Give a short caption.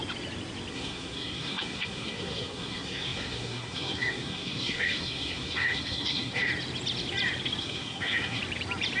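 Outdoor chorus of many birds chirping and singing.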